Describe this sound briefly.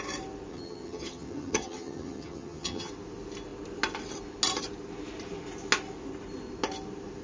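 Perforated metal spoon stirring whole spices in hot oil inside a Prestige pressure cooker, giving about ten sharp, irregularly spaced clinks against the pot over a steady low hum.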